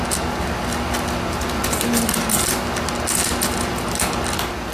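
Cat eating from a metal food bowl: scattered soft clicks of chewing and of food against the bowl, more of them past the middle, over a faint steady hum.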